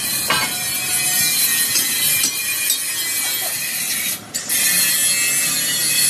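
Metal-workshop noise: a few sharp metal clanks and knocks in the first three seconds over a steady hiss and hum of the shop. The background gets somewhat fuller after a short dip a little past halfway.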